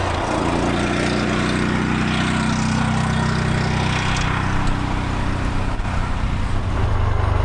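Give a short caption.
Honda Super Cub 125's single-cylinder four-stroke engine heard while riding, its pitch rising and falling several times.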